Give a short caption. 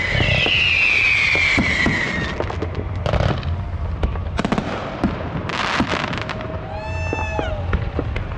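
Many fireworks going off at once in a continuous barrage of bangs and crackles.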